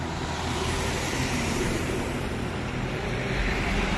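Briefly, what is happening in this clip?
Highway traffic: heavy goods trucks and cars passing one after another, engines running and tyres on the road.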